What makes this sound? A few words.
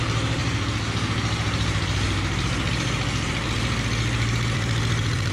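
diesel engine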